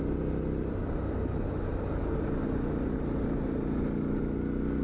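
Suzuki V-Strom 1050XT's V-twin engine running steadily while riding at cruising speed, with wind and road rush over it.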